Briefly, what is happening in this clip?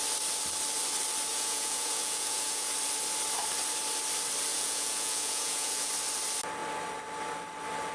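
Diced onions sizzling in a nonstick frying pan on an induction cooktop, with a steady high whine underneath.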